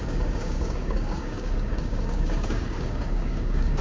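City street traffic: a steady low rumble of vehicles running past, with a few faint ticks over it.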